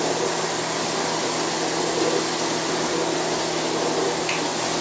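Beef hamburger patties sizzling steadily in a hot cast iron pan.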